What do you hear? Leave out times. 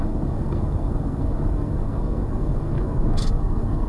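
Car interior drone picked up by a windshield-mounted dashcam: a steady low engine and road rumble with vibration noise.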